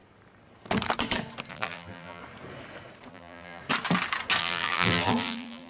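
Hard plastic cracking and crunching under a car tyre, in two bouts: a short burst of sharp cracks about half a second in as a plastic game cartridge is run over, then a longer run of crunching and snapping from about four seconds in as a plastic toy dump truck is crushed.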